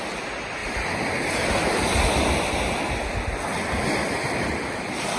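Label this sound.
sea waves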